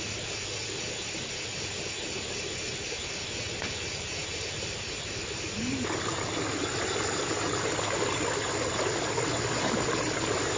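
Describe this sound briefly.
Steady, high chirring of insects.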